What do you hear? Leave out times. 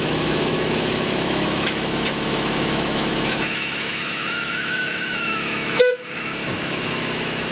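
Narrow-gauge model train running sounds: a steady rumble of rolling stock with hiss and a few short, high, gliding squeals.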